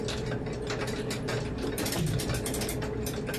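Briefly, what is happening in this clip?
Seth Thomas grandfather clock's winding chain being pulled by hand.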